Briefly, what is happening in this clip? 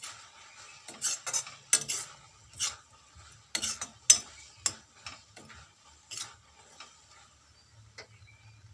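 A metal spoon stirring in an aluminium kadai of bubbling liquid, clinking and scraping against the pan.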